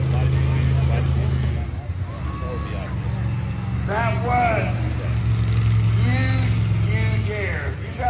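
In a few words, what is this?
monster truck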